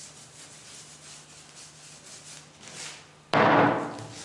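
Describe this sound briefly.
A brush scrubbing varnish into a woven cane chair seat in short repeated strokes.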